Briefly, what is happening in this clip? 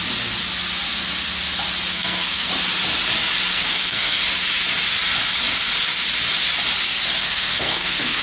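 Duck pieces with lemongrass and chili sizzling steadily as they stir-fry in a nonstick pan.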